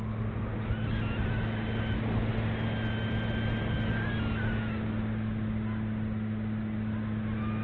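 Parkzone Radian Pro's electric motor and propeller running in flight, a steady hum that steps up in pitch right at the start as the throttle is opened, over wind rushing across the wing-mounted camera's microphone.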